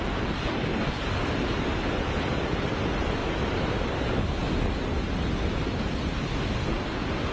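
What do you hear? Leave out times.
Loud, steady rush of wind buffeting a camera microphone carried by a wingsuit pilot in flight.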